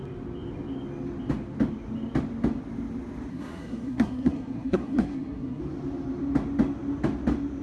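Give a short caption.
A JR 185-series electric train pulling slowly out of the station with a steady running hum.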